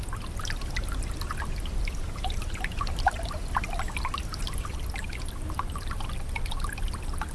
water stream, Dletovo forest, Klana region.
Croatia, 26 August, 19:30